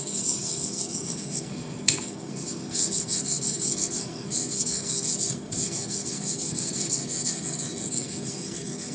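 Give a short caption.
Steel knife blade (154CM) stroked back and forth on a wet 3000-grit Suehiro Ouka waterstone, a steady rhythmic scraping. This is the medium-fine grit stage of sharpening.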